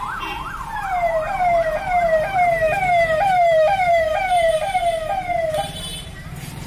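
A vehicle siren sounds a fast up-and-down yelp, then switches to a repeating falling sweep about twice a second and cuts off about five and a half seconds in. A short car horn blast comes near the end.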